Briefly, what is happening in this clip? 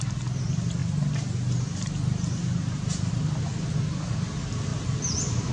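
A steady low hum runs throughout, like a distant engine or traffic drone.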